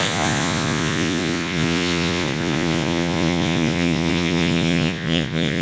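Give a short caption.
Enduro motorcycle engine running at high revs, its pitch jumping up and down in the first moment as the throttle is worked.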